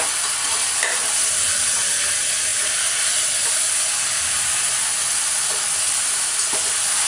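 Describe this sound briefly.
Chicken pieces frying with onions in hot oil in a pan, a steady high sizzle, with a few light clicks of the spoon stirring them.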